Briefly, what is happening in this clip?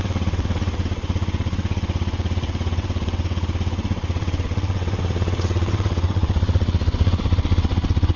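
Suzuki SB250's single-cylinder four-stroke engine idling steadily through a K-Factory full exhaust system, with a few small shifts in its beat.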